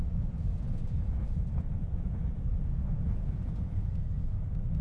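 Semi-truck running: a steady low rumble of engine and road noise.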